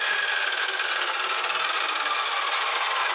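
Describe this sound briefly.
Electric power saw cutting wood in repeated cuts. During each cut the motor's whine sinks slowly in pitch as the blade drags.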